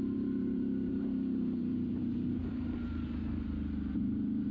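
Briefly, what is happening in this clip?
ATV engine running under way at fairly steady revs.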